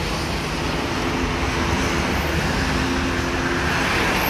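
Street traffic: the steady hum of a car engine over road noise.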